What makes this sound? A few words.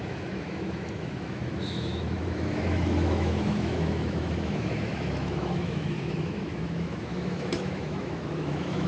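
traffic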